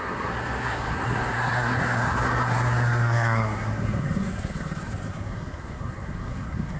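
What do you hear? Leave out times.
Road traffic passing on a multi-lane highway below. Several vehicles go by one after another, each rising and fading away with engine hum and tyre whine.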